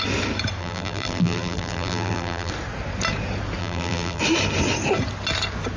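A plate being handled, with a few light clinks over a steady low hum. Short pitched voice-like sounds come about one and a half seconds in and again around four and a half seconds in.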